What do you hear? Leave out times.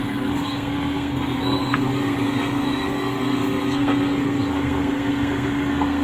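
Diesel engines of truck cranes running steadily under load while they hoist a steel water tower, a constant drone with a held hum. A few sharp knocks cut through.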